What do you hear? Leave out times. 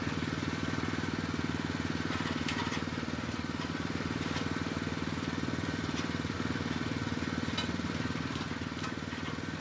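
Coconut shell peeling machine running steadily under load, an even mechanical drone with a rapid flutter from its drive, and a few faint clicks as shell is stripped.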